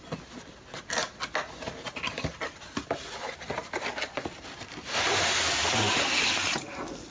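Cardboard tripod box handled and opened by hand: sharp taps and clicks as the end flap is worked open, then a steady scraping rush of about a second and a half as the padded tripod bag slides out of the box.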